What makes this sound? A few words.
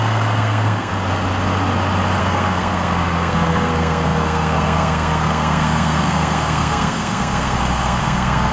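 diesel truck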